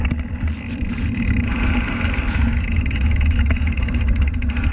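Wind buffeting the microphone of a camera mounted on a moving mountain bike, a steady low rumble, with the tyres rolling and the bike rattling over a rough dirt trail in quick irregular clicks.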